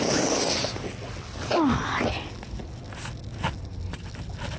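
Plastic bags and cardboard boxes rustling and crinkling as a child squeezes through a box fort. A short vocal sound falling in pitch comes about one and a half seconds in, and a couple of sharp knocks follow near the end.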